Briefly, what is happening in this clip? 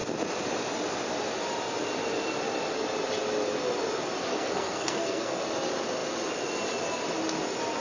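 Running noise of a Hanshin 5700 series electric train heard from inside the car as it nears a station: a steady rumble and rush with faint wavering tones. Its permanent-magnet synchronous motors are very quiet, so the motor sound barely stands out.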